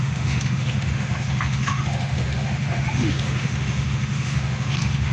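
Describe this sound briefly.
Water splashing and trickling in a shallow concrete tank packed with live stinging catfish, with many small splashes scattered through a steady hiss. A steady low hum runs underneath.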